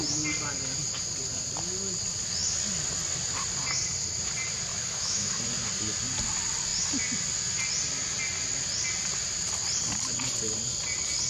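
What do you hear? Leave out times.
Steady, high-pitched chorus of insects, pulsing regularly throughout.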